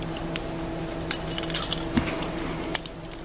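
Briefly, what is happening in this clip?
Small metallic clicks and jingles of a bobby pin being turned in the keyhole of chain-linked handcuffs, working to release the cuff's deadlock. The clicks are scattered.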